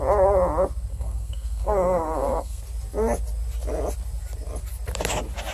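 Four-day-old Redbone Coonhound puppy whining: two wavering cries, about a second and about one and a half seconds in, followed by a few short squeaks.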